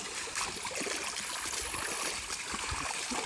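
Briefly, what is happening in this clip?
Shallow river water sloshing and splashing as a large tractor tire is rolled and pushed upright through it by people wading, with scattered short knocks and splashes.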